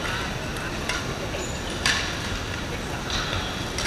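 Table tennis rally: the celluloid-type ball clicking sharply off the bats and the table, a handful of irregularly spaced ticks with the loudest about halfway through, with the echo of a large sports hall.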